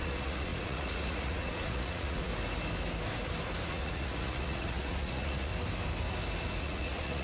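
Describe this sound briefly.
1993 HANNA automatic car wash at work: its rotating brushes and drive motors run with water spraying, making a constant loud mechanical rumble.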